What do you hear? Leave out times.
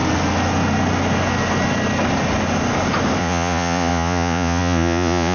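Diesel engine of a Hyundai Robex 290LC-3 crawler excavator running steadily while it digs and loads soil, its note rising and falling a few times as the machine works.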